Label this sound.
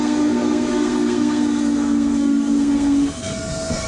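steam locomotive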